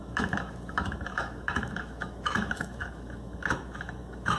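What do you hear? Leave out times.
A Victorinox Swiss Army knife's stainless-steel can-opener blade being levered around the rim of a steel can lid, cutting it open.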